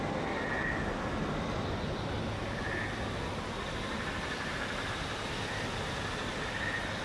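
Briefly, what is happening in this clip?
Steady rushing of falling water from small waterfalls cascading into a pond.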